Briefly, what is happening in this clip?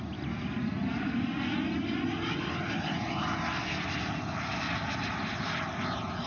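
Black Horse Viper XL's 100 mm WeMoTec Midi Evo electric ducted fan running at high power in flight.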